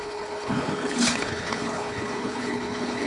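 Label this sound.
3D printer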